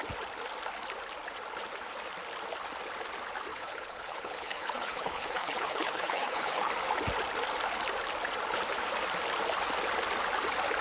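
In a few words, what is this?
water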